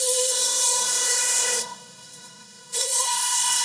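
Cordless drill motor running with a steady whine in two bursts, stopping for about a second in the middle, as it drills through a tank connector's screw holes into a fibreglass-sealed concrete pond wall to mark the hole positions.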